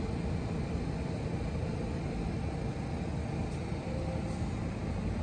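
Steady low rumble of an R62A subway train on the 1 line, with a couple of faint clicks about three and a half to four and a half seconds in.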